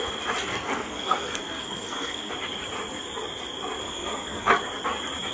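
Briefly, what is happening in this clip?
Dogs moving and sniffing close by on a tiled floor: scattered soft clicks and brief short sounds, with no barking, over a steady high chirring of crickets.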